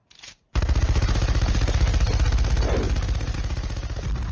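Machine gun firing one long automatic burst, about ten rounds a second, slowly fading near the end. A short hiss comes just before the first shots.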